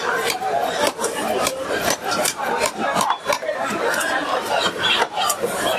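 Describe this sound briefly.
Large steel blade cutting through a big catla fish, making sharp, irregular knocks and clicks as flesh and bone are chopped and slid against the metal. Steady market chatter runs underneath.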